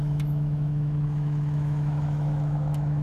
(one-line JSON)
{"title": "Porto, Rua Ferreira Borges - low frequency at Hotel de Boles", "date": "2013-10-02 13:52:00", "description": "air vent located at street level blasting very hot air from the basement (very likely from laundry of the hotel), making constant hum. the grating of the vent expands in the hot air stream, bends and crackles.", "latitude": "41.14", "longitude": "-8.62", "altitude": "42", "timezone": "Europe/Lisbon"}